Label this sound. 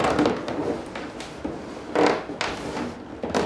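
wood strip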